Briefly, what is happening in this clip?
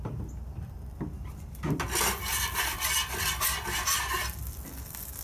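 Food and oil sizzling on the hot steel top of a Blackstone 36-inch griddle, with scattered clinks and scrapes of a metal spatula and steel dome covers.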